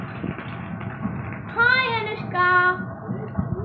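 A steady outdoor background noise, with a high voice calling out twice about halfway through: the first call slides up and down in pitch, the second is held briefly on one note.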